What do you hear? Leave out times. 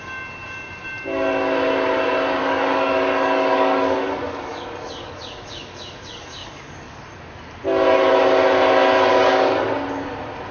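CSX freight locomotive's multi-chime air horn sounding the grade-crossing signal as the train approaches: two long blasts, a short one.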